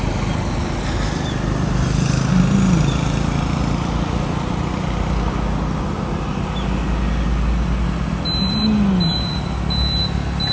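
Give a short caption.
Motor vehicle engines running nearby, a steady low rumble.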